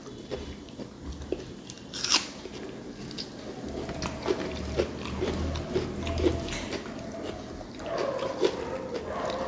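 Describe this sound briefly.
Close-miked chewing of a mouthful of rice and fish curry.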